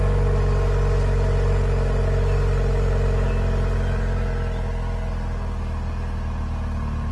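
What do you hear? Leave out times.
Jeep Wrangler JL's 2.0-litre turbocharged four-cylinder idling fast just after a cold start, heard at the stock exhaust tip.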